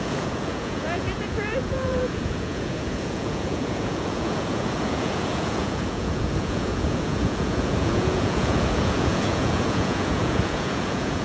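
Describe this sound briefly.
Ocean surf: waves breaking and washing up the sand in a steady rush, with wind buffeting the microphone.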